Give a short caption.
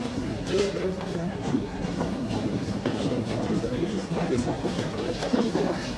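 Indistinct murmur of several people talking quietly in a room, with scattered small clicks and shuffling.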